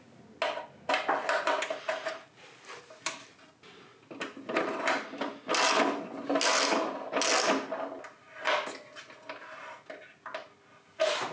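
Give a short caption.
Clinks, clicks and rattles of metal scooter parts and hand tools as a Vespa PK50 is taken apart: the choke lever and its cable are pulled from the frame.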